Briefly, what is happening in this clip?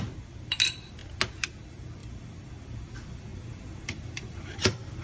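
Slide hammer on a spot-welded dent puller.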